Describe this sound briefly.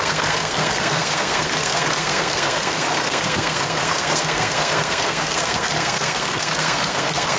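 Steady rain falling, with water running down a metal rain chain.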